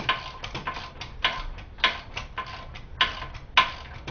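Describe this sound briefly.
Hand ratchet wrench clicking in quick runs as the hub-to-steering-knuckle bolts of a new front wheel hub bearing are run in.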